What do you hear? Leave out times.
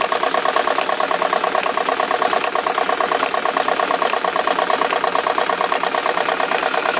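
Wilesco D22 electrically heated model steam engine running steadily, its exhaust chuffing in a fast, even beat, along with the running of the belt-driven line shafts and model workshop tools it powers.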